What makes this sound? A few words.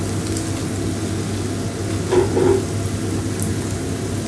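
deep frying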